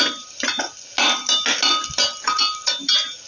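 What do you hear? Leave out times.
A utensil repeatedly scraping and knocking against a stainless steel pan as garlic cloves and shallots are stirred, many strokes leaving a short metallic ring, over a light sizzle of the garlic frying in oil.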